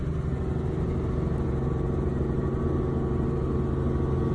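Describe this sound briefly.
Helicopter in flight heard from inside the cabin: steady, loud engine and rotor noise with a strong low hum.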